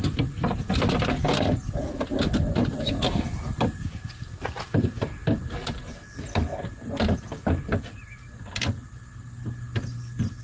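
Irregular clicks, knocks and rattles as a new power window regulator and motor assembly is wiggled into place inside a 2011 Buick Lucerne's door, its metal frame bumping against the door's inner panel. A cluster of rattling comes about half a second in.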